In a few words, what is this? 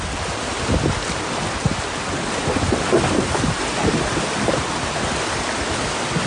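river water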